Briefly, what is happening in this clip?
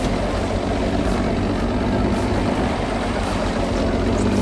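Boat engine running steadily, a constant low hum under a wash of wind and water noise.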